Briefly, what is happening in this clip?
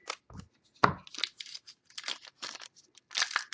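Foil wrapper of a Plates & Patches football card pack being torn open and crinkled by hand.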